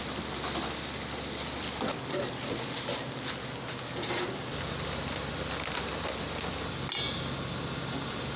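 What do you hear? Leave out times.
Snack-shop kitchen ambience: a steady hum under a crackling hiss.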